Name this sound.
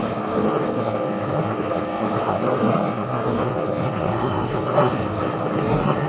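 subway train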